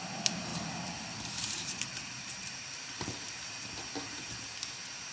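Origami paper being folded and creased by hand: faint rustling and crinkling with scattered small ticks.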